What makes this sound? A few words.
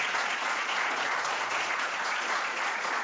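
audience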